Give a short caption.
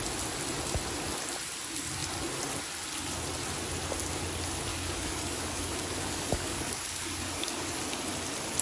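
Heavy rain falling steadily on wet, puddled ground and trees, a constant even hiss. A few sharp taps of nearby drops stand out.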